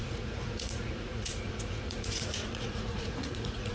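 Trading cards being handled on a tabletop: a scattering of light clicks and snaps as cards are flipped and slid, the sharpest about one and a half seconds in.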